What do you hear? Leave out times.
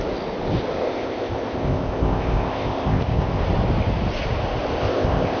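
Gunnison River rapids rushing over rocks, a steady whitewater noise, with wind buffeting the microphone in uneven gusts.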